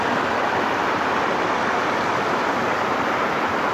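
Water spilling over a low stone weir and splashing into the shallow river below, a steady rushing splash. The river is low, so only a little water is falling over part of the weir crest.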